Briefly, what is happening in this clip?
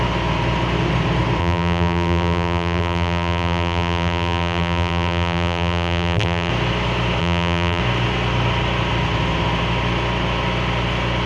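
An engine running steadily at idle, a constant low hum.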